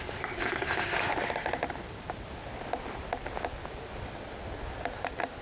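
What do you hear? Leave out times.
Handling noise on a handheld camcorder: irregular sharp clicks and rustling over a steady low hiss.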